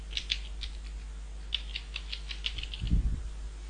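Computer keyboard keys clicking as text is typed: a short run of about five keystrokes, a pause, then a quicker run of about a dozen. A louder low thud comes about three seconds in.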